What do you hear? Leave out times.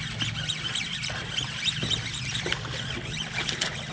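A hooked bass splashing and thrashing at the water's surface as it is reeled in to the boat.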